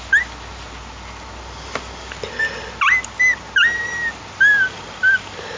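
Very young miniature schnauzer puppy whimpering: a scatter of short, high squeaks, one drawn out a little longer about three and a half seconds in, as it squirms against a sleeping littermate.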